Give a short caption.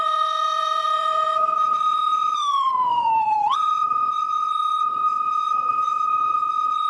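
Sirens of police vehicles and an ambulance in a convoy: a held tone broken by falling and rising sweeps.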